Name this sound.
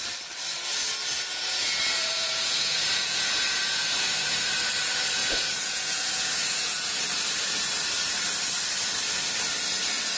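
circular saw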